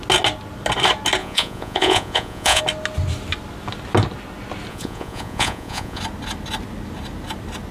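Small metal tools and parts clicking and tapping against the BSR record changer's metal deck: a quick run of sharp clicks, one leaving a short ringing tone, then lighter, scattered ticks.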